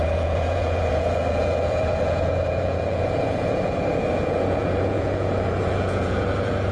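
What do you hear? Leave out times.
Siemens ER20 (class 223) diesel-electric locomotive running under power with a deep steady engine hum as it hauls a passenger train past.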